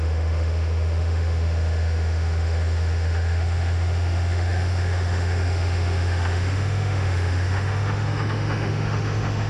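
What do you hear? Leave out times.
Cat D6C crawler dozer's diesel engine running steadily as it works, a deep drone with a diesel clatter.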